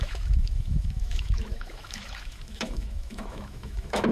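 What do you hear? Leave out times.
Clattering knocks and rattles in a small open boat while a caught snapper is handled.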